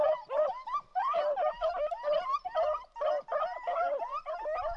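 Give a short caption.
A pack of beagles giving tongue on a rabbit track.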